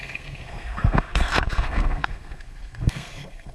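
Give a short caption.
Scuba breathing through a regulator, heard underwater.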